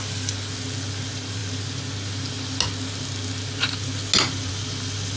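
Syrniki frying in vegetable oil in a frying pan, a steady faint sizzle. A spoon clinks three times over it, the loudest clink about four seconds in.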